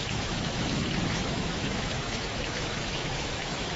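Steady rain falling: an even hiss with a few faint drop ticks scattered through it.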